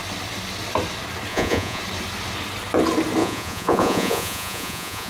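Tomato masala sizzling gently on low heat in a metal wok as boiled taro pieces are tipped in. A metal ladle knocks against the pan four times, the loudest a little past halfway.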